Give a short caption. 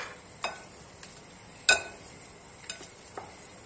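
Hand-held metal potato masher pressing boiled potatoes in a glass bowl, with about seven sharp, irregular clinks and knocks of the masher striking the bowl.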